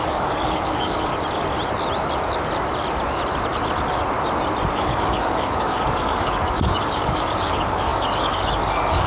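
Outdoor ambience: a steady low rumble with birds twittering constantly above it, and one short thump about six and a half seconds in.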